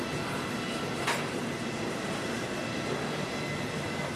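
Intermodal freight cars of a Norfolk Southern container train rolling past: a steady rumble of steel wheels on rail, with faint steady high squeal lines over it and one sharp clack about a second in.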